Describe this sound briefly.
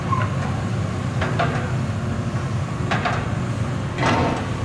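Tracked demolition excavator at work, its diesel engine running with a steady low drone, with scattered clanks and crunches of steel as its demolition grab pulls at the building's steel framing.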